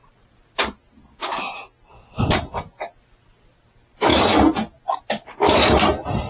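BSA Bantam B175 two-stroke single-cylinder engine on a stand being kicked over: a few kickstart clunks, then irregular loud firing bursts from about four seconds in as it begins to catch.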